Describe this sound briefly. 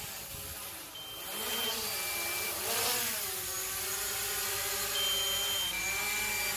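Folding quadcopter drone's propellers whining overhead, the pitch rising and falling as it manoeuvres, otherwise steady.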